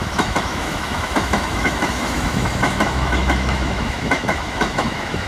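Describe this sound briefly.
A Keikyu 1000-series electric train passing close by.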